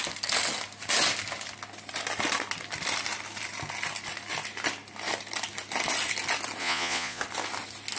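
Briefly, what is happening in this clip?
Christmas wrapping paper crinkling and tearing as a dog bites and rips at a wrapped gift held in someone's hands.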